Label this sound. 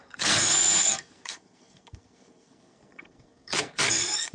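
impact wrench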